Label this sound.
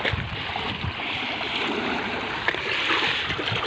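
waves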